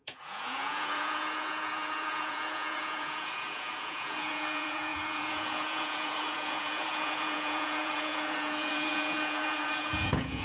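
Electric heat gun switched on with a click, its fan motor spinning up to a steady whirring hum over the hiss of the blowing air, then switched off, its pitch falling away at the end. A few low bumps near the end.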